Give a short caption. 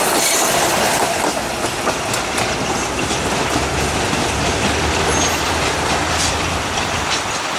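Metre-gauge passenger train hauled by a GE U12C diesel locomotive.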